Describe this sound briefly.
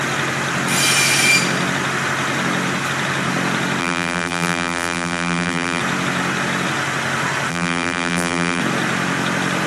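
Bridgeport vertical milling machine running, an end mill cutting a metal block: a steady motor hum with a few short bursts of hiss.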